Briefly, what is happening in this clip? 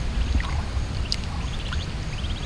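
Muscovy ducklings dabbling at the water's edge: quick runs of faint, high clicking over a steady low rumble of water.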